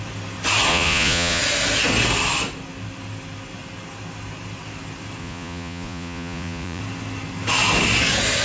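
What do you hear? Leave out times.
2007 Makino a71 horizontal machining center powered up, giving a steady hum with several steady tones.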